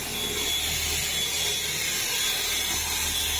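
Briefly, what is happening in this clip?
Machinery of a cable extrusion line running in a factory hall: a steady whirring noise over a low electrical hum, with a thin high whine that flickers on and off.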